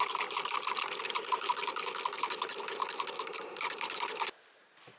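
Handheld electric milk frother whisking milk for a cappuccino: a steady motor hum with dense, rapid clicking and rattling, switched off abruptly about four and a half seconds in.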